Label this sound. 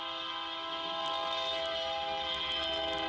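train horn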